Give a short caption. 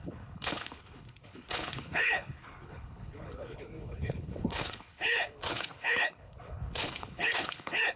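A shot-timer beep.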